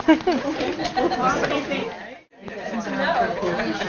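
Many people talking at once in a room: overlapping audience chatter with no single clear voice, cut off briefly by a sudden gap about two and a half seconds in.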